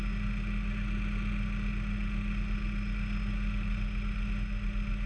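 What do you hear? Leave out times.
Bell 206A helicopter's Allison 250 turboshaft engine and rotor running steadily, heard inside the cabin: a constant low drone under a steady high turbine whine.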